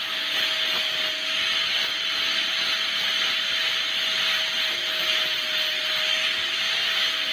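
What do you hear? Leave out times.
Corded electric angle grinder running continuously with a steady whine, its disc grinding away the fibrous husk of a coconut.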